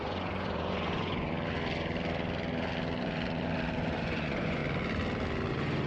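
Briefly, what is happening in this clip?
Piston engines of replica First World War biplanes passing overhead in formation, propellers turning, with a steady running note that grows gradually louder.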